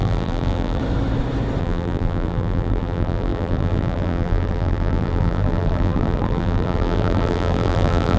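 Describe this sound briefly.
Motorcycle engine running steadily under way, with wind and road noise on the rider's microphone and other traffic passing.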